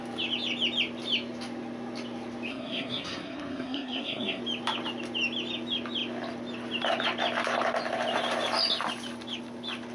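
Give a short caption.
Four-week-old chicks peeping over and over in short, falling high notes while dust bathing.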